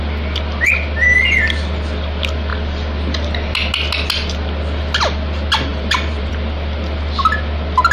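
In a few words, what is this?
parakeet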